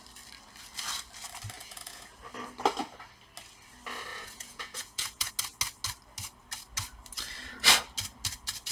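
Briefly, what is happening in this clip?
Dry cotton swab and tissue rubbing old thermal paste off a laptop CPU in gloved hands.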